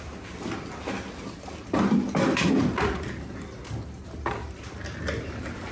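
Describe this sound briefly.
Knocks and clanks of the maple syrup evaporator's firebox being worked: the door is handled and the fire restoked. There are single knocks a couple of times early on.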